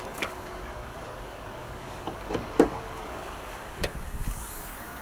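Mercedes-Benz E-Class Cabriolet bonnet being opened: a few sharp clicks and knocks from the bonnet catch, the sharpest about three seconds in, then a short run of knocks as the bonnet is lifted.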